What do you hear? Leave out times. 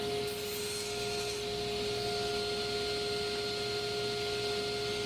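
Light knocks and clicks of wood being handled.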